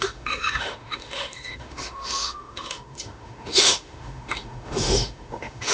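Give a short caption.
Close-up eating sounds: chewing and mouth noises, with a metal spoon clinking and scraping in a small glass bowl of momo sauce.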